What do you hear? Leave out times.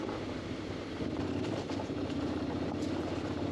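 Honda X-ADV 750's parallel-twin engine running steadily at low road speed.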